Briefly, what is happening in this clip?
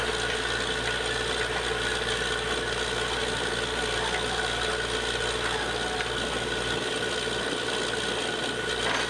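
Borewell drilling rig running steadily: a loud, even machine drone with constant pitched tones over a deep hum.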